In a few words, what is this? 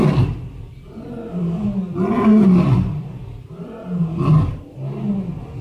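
elephant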